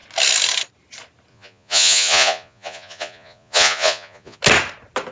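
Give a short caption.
Plastic Nerf dart pistols being loaded and primed, clicking and clacking.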